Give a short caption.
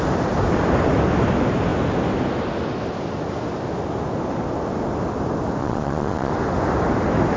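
Sea surf washing onto the shore.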